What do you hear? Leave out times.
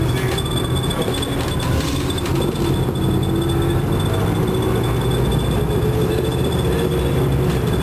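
Inside a 1996 NovaBus Classic transit bus on the move: its Detroit Diesel Series 50 engine and Allison transmission drone steadily under road noise.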